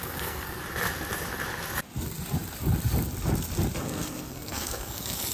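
Meat kebab skewers sizzling over a charcoal grill, with fat crackling and spitting on the hot coals. A few dull low thumps come in the second half.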